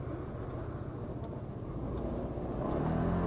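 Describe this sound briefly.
Motor vehicle engine running.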